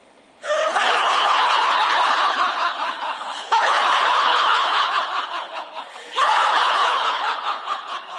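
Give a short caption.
A group of actors laughing together in six waves, each starting suddenly, sliding down in pitch and trailing off.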